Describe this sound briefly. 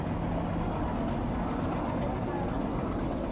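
ALCO WDM-3A diesel locomotive chugging steadily under power, heard from a coach window of the train it is hauling.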